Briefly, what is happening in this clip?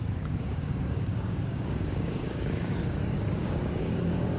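Busy street traffic: motorcycle and vehicle engines running by steadily.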